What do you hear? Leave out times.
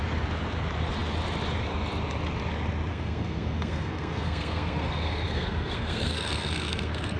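Steady low roar of water pouring through a dam's open spillway gates, even in level throughout.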